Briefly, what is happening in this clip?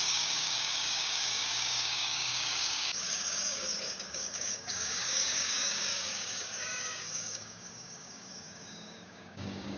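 Handheld angle grinder grinding the metal of a drive shaft yoke clamped in a lathe chuck.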